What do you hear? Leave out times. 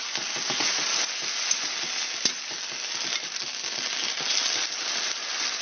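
Bean sprouts and green onions sizzling steadily in a hot oiled frying pan with sauce, stirred and tossed with a spatula that scrapes and clicks against the pan now and then.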